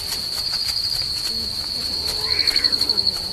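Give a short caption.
Night insect chorus.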